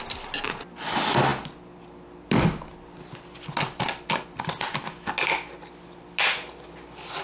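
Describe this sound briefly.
Dishes and utensils being handled.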